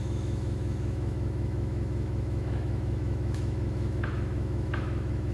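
An engine idling steadily with a low, even drone, with three sharp metallic clicks in the second half.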